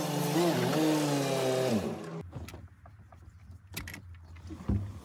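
A motor vehicle driving past on the road, its engine pitch dropping as it goes by, followed by a quieter low engine hum with a few clicks and knocks.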